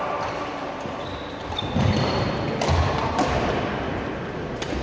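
Sports-hall badminton sounds: several sharp, separate racket-on-shuttlecock hits and footfalls on the wooden court, with a couple of brief high shoe squeaks.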